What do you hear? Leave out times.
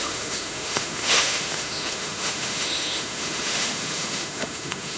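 Outdoor ambience of leaves and branches rustling, with irregular short sharp rustles as baby monkeys climb and swing in a tree, and a few faint bird chirps.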